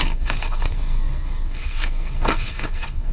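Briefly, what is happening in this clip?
A Blu-ray steelbook case being handled and closed: scattered clicks and knocks.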